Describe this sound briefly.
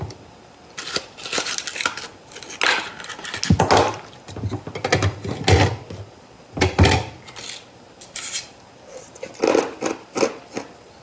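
White plastic ice cube tray being twisted and flexed, with irregular crackles and snaps as the frozen cubes crack loose and several heavier knocks of ice.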